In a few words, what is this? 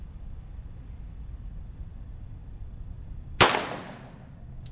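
pistol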